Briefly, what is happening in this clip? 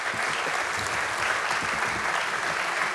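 Audience applauding steadily.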